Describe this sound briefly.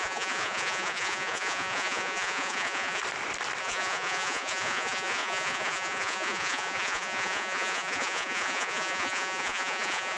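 Audience applauding steadily and densely throughout, a continuous ovation of many hands clapping.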